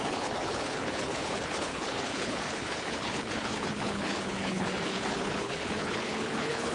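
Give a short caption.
Honda CBR600RR inline-four engine at racing speed, its pitch climbing again and again as it pulls through the gears, mostly buried under loud wind rushing over the microphone.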